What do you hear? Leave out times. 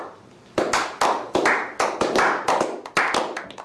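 A slow clap by a few men.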